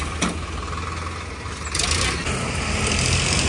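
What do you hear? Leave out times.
Diesel engines of Dasmesh 912 combine harvesters running with a heavy low rumble as one machine works to pull the other out of the mud.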